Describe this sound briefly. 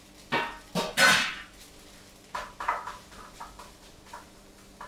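Metal ladle scraping and knocking against a titanium-coated frying pan as rice and egg are stirred and pressed together for fried rice, in irregular strokes.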